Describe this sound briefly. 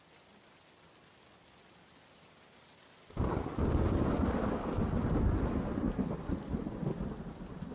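Steady rain.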